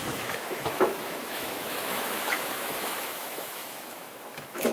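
Sailing yacht under way at sea: water rushing and waves washing past the hull, with wind noise. It eases off toward the end, with a knock about a second in and another near the end.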